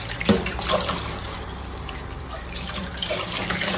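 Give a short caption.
Kitchen tap running into a stainless steel sink while dishes are rinsed.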